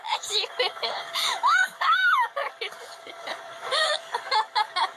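A girl laughing hard in a string of short, high giggling bursts, with a woman's laugh near the end.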